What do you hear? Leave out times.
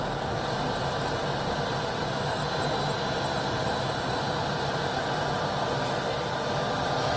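Small gas-turbine engine of a radio-controlled model jet running on the ground, heard close up from on board.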